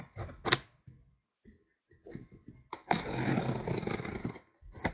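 A blade slicing along the packing tape of a sealed cardboard case, one long scraping cut of about a second and a half, with cardboard knocks and taps before and after as the flap is opened.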